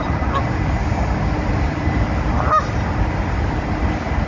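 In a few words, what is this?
goose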